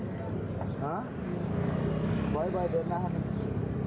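Street traffic: a motor vehicle passing close by, its engine hum and road noise swelling about halfway through, under short bits of talk.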